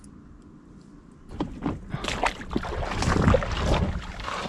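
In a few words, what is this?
footsteps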